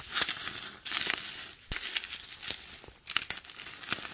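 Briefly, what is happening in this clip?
Paste-coated floral foam being crushed and squeezed in bare hands: a continuous run of crisp, crumbly crunches.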